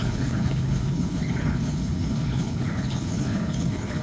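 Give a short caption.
Outdoor ambience.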